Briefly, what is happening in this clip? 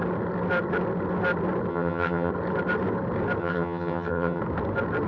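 Steady running noise of travelling along a road.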